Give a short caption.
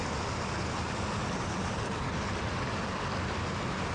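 Steady rush of water pouring over a low dam spillway.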